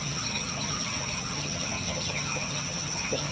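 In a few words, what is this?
frogs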